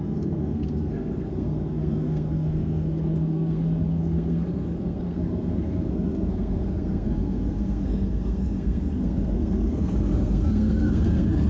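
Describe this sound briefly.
Boeing 737-700's CFM56-7B jet engines spooling up to takeoff thrust, heard inside the cabin over the wing.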